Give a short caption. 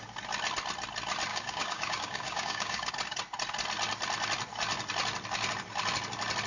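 A 1978 Ford F-150's 351 V8 fires up suddenly under the hood, running on fuel poured into the carburetor bowl, with the fuel pump not yet connected. It runs rough and is not firing on all eight cylinders.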